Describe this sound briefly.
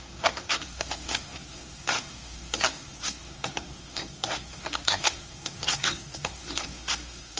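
Perforated steel ladle stirring and scraping an onion-tomato masala around a kadai.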